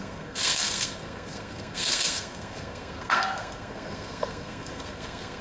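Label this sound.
spray can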